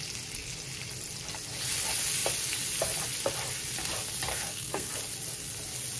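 Diced onions and jalapeños sizzling in hot bacon grease in a nonstick skillet, stirred with a wooden spatula that knocks and scrapes against the pan now and then. The sizzle gets louder about one and a half seconds in.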